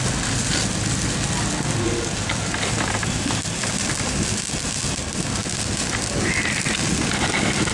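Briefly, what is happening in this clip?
Wood fire crackling in a clay cooking stove under a wok of simmering water.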